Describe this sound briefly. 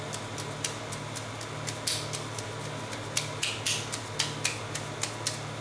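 Steady hum of a rolled-ice-cream cold plate's refrigeration unit. Occasional light clicks and crinkles come from a plastic drink pouch being picked up and handled.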